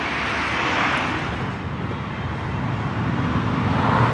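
Loud steady roar of vehicle noise, swelling near the end and cutting off suddenly.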